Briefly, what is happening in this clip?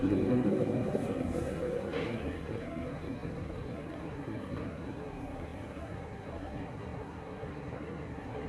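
NS VIRMm double-deck electric multiple unit accelerating out of the station and passing close by. Its traction motors whine in a pitch that rises as it speeds up, over a rumble of wheels on rail.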